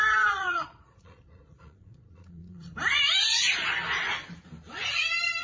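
A domestic cat yowling: a long yowl falling in pitch at the start, a harsher, noisier screech about three seconds in, and another long falling yowl near the end.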